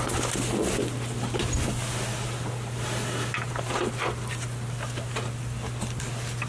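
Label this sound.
hand tool work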